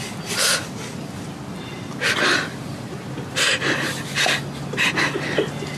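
A person making short hissing "psst" sounds to get the cats' attention, repeated every second or so.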